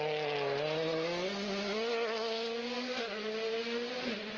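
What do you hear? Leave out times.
Rally car engine revving hard through a slide: the pitch drops, climbs back up.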